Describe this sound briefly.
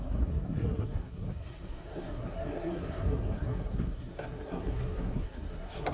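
Mammut wooden roller coaster train climbing its lift hill: a steady rattling and clanking from the lift.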